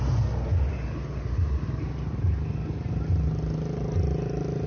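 A motor vehicle engine running steadily, its hum growing stronger about halfway in, over low thumps that come a little more than once a second.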